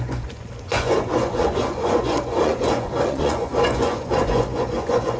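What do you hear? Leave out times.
Oval aluminum pot scraping back and forth on a gas stove's burner grate as it is shaken to cook the catfish courtbouillon.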